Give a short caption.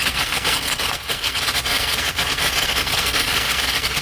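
Consumer ground fountain fireworks spraying sparks with a dense, rapid crackling, like a long string of tiny pops.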